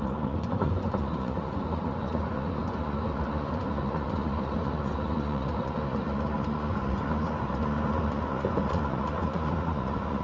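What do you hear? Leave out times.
Steady road and wind noise of a car travelling at highway speed, an even rumble that holds unchanged throughout.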